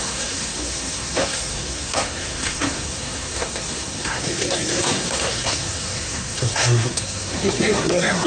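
Stainless-steel thali plates and small steel bowls clinking as a spoon ladles curry into them, in sharp clinks every second or so over a steady sizzle of frying.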